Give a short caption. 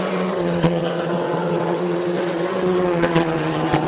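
Porsche 944 race cars' four-cylinder engines running hard as the cars pass close by, one after another. The engine pitch rises and falls, and two cars are heard at once in places. There are several short sharp clicks along the way.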